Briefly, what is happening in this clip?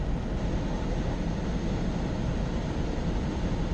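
Helicopter in steady cruise flight, heard from on board: rotor and engine noise as an even, loud drone with no change.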